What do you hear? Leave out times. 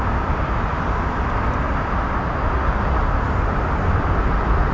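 Steady rumble of road traffic crossing the highway bridge overhead.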